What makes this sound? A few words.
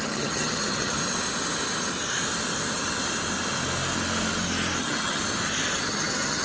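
blowtorch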